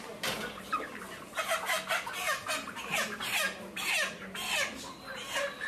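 A pen of white broiler chickens clucking and squawking as one is grabbed and lifted by its legs. Short, falling calls come thick and loud from about one and a half seconds in.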